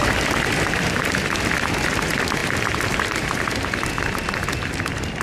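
Crowd applauding: many scattered hand claps that thin out toward the end.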